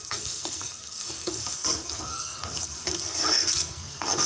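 A steel spoon stirring and scraping a spice masala frying in oil in a clay pot: a steady sizzle with repeated short scrapes and clicks of the spoon against the pot.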